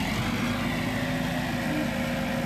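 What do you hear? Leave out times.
Farm tractor's diesel engine running under load as it pulls a heavily loaded sand trolley over soft ground.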